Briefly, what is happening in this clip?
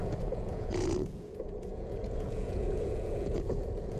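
Gravel bike tyres rolling on asphalt with a steady hum, over low wind rumble on the microphone.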